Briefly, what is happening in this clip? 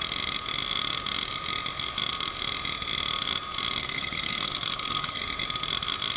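Toshiba MK2326FC 2.5-inch three-platter hard drive seeking under a test pattern: rapid clicking and chattering from the head actuator over the steady whine of the spinning platters.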